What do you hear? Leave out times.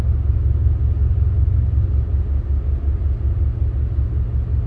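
Tugboat's diesel engines running steadily, heard inside the wheelhouse as an even low rumble.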